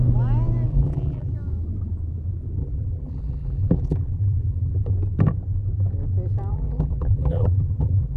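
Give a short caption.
Boat motor running steadily.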